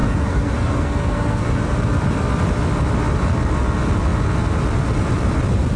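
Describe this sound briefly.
Hero Xtreme 125R's single-cylinder 125 cc engine running hard under throttle while the bike rides at speed, over heavy wind rumble on the microphone.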